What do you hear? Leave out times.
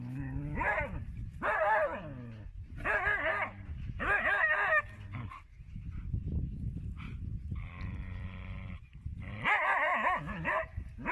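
Two Siberian huskies arguing.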